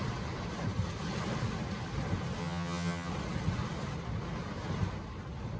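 Heavy rain hitting a car's windshield and roof, heard from inside the cabin, over a steady low rumble of the car and wind. Now and then a sharper patter stands out.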